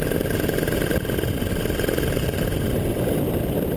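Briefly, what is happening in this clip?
Paramotor engine running steadily in flight, a loud, even drone that holds constant throughout.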